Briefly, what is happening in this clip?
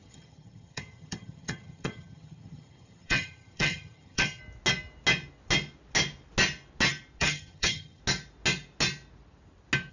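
Hammer blows on metal, each with a short metallic ring, driving a square steel tube down into a tin-can rocket stove.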